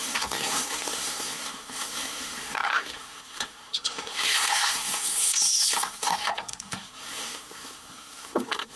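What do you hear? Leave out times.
Irregular rustling, clatter and knocks of things being handled.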